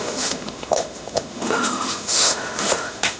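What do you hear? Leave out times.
Close-miked eating of pepperoni pizza: biting and chewing with wet mouth sounds and sharp crunchy clicks.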